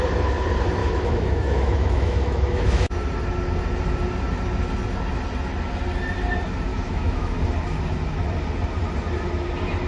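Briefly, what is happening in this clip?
Steady low rumble of a moving vehicle heard from inside, with a faint steady hum over it.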